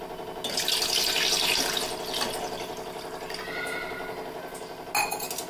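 Water poured from a steel tumbler into a steel pot of boiled eggs, splashing and gurgling for a couple of seconds before tailing off. A single sharp metallic clink about four and a half seconds in.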